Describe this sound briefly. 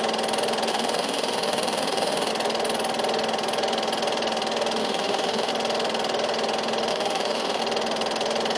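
8mm film projector running: a steady mechanical whir of the motor and film transport.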